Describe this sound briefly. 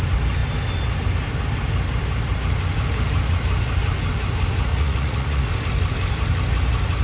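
Freight train of boxcars rolling across a grade crossing, a steady low rumble heard muffled from inside a car.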